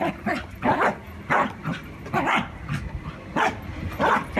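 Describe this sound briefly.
Scottish terrier barking in quick runs of short barks.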